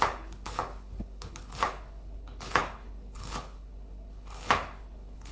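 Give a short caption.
Chef's knife slicing an onion into thin lengthways slices on a cutting board, each cut ending in a sharp knock of the blade on the board.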